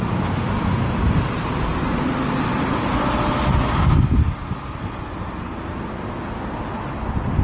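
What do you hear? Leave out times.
Twin-engine Boeing jet airliner climbing away at high thrust, its engines a loud steady rush.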